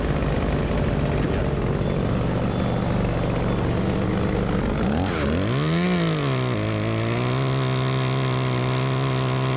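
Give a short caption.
Echo chainsaw revved up and cutting into a tree limb in two runs.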